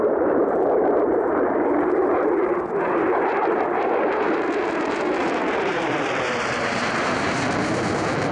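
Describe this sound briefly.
Mitsubishi F-2 fighter's single F110 turbofan engine at high power on a low display pass: a loud, continuous rushing jet noise with a swirling, shifting tone as the aircraft moves across the sky.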